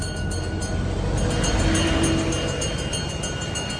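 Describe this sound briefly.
Roadside traffic running steadily.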